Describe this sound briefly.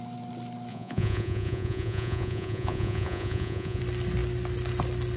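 Fried rice sizzling in a nonstick frying pan as it is stirred and turned with a wooden spoon, with occasional sharp clicks of the spoon against the pan. A steady hum sits underneath.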